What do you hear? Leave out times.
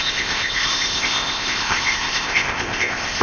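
Belt-driven sawmill machinery running: flat drive belts and pulleys turning, with a steady whine and hiss.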